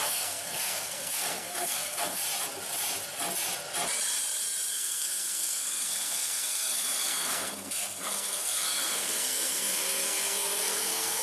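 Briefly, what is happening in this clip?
Angle grinders cutting through confiscated metal motorcycle exhaust mufflers, a loud grinding that keeps dipping as the discs bite and ease off.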